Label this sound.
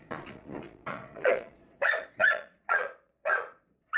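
dog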